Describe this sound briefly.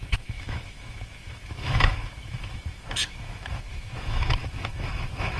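Wind rumbling on the microphone, with scattered clicks, knocks and rustles from hands working a spinning reel and rod.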